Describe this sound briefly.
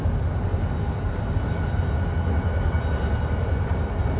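Diesel locomotive hauling a train across a railroad bridge, a steady low rumble. A high insect trill repeats in regular pulses over it.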